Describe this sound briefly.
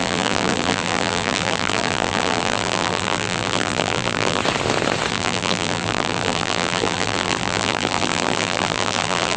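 Heavy downpour falling steadily on grass, leaves and standing water, enough rain to flood the yard.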